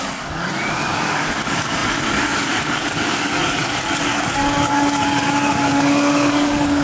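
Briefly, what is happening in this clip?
Bosch UniversalGardenTidy 3000 electric garden blower-vacuum running: a steady high motor whine over the hiss of the airflow.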